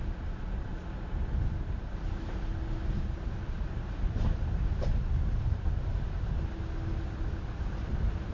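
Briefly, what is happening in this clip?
Toyota Land Cruiser Prado driving along an off-road green lane, heard from a camera on its roof: a steady low rumble of engine and tyres.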